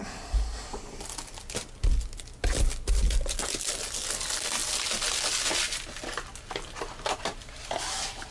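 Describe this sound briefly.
Plastic wrapping torn and crinkled off sealed trading-card boxes, in two long stretches of crackling, with scattered clicks and knocks as the boxes and cards are handled.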